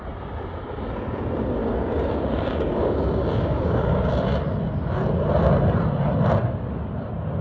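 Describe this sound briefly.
Fighter jet passing low overhead.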